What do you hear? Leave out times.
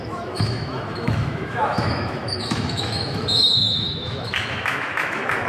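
Youth basketball game in a gym.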